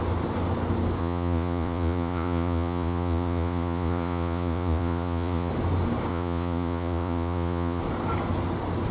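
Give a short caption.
Steady low drone and hum of a running iron-foundry cupola furnace and the hall's machinery, with a few faint clicks and knocks.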